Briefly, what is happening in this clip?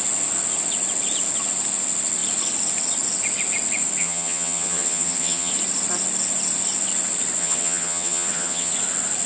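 Steady, high-pitched insect chorus, with a few faint bird chirps over it.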